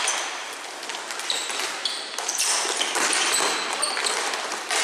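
Ball hockey play: sticks and the ball knocking on the playing surface in a quick irregular clatter, with brief high squeaks.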